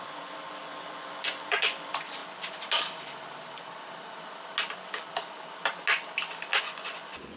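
A mixing utensil clinking against a glass bowl while stirring thick buttermilk pancake batter: scattered, irregular knocks, about a dozen over several seconds, with quiet between them.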